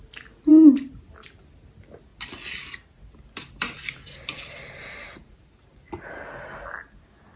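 Close-miked eating sounds: Maggi instant noodles being slurped off steel chopsticks and chewed, with wet mouth clicks. The loudest moment is a short hum-like vocal sound about half a second in. A breathy rush follows near the end.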